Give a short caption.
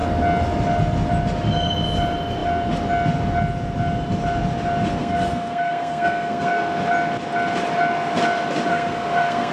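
JR Kyushu 817 series electric train rolling slowly past over a level crossing, its wheels clattering over the rail joints.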